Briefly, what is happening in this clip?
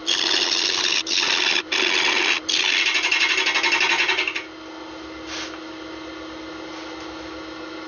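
Wood lathe running with a steady motor hum while a gouge cuts a spinning blank of walnut pieces set in blue-pigmented epoxy. The loud cutting noise is broken by brief gaps as the tool leaves the wood.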